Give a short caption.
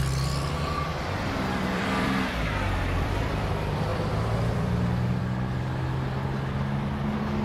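Road vehicle in motion, heard from inside the cab: steady engine hum and tyre and road noise on asphalt.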